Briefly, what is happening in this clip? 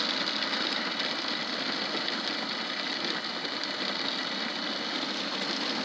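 Electric food processor running at speed, its blade chopping onions and green chillies in the bowl; a loud, steady motor noise.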